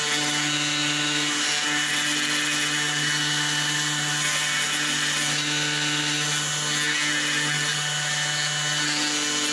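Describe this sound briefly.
Mini CNC 2535 router milling wood.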